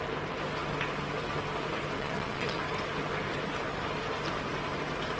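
Boneless chicken pieces frying in a pan of butter and teriyaki sauce, sizzling steadily, with a few faint pops.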